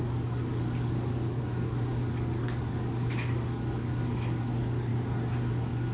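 Steady low hum of a mini projector's cooling fan running, with three faint clicks.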